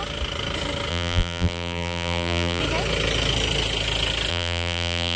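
Mahindra Bolero's engine idling steadily, with two short knocks about a second in.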